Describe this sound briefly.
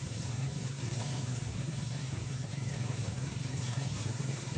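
Motorcycle engine running steadily while riding over a rough gravel road, with a steady rushing noise over it.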